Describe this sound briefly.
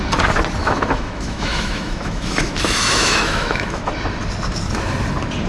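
A runner's footsteps on a hard floor, coming as uneven quick clicks.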